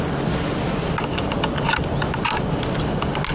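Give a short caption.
Scattered sharp clicks and small metallic knocks of rifle cartridges and a scoped hunting rifle being handled.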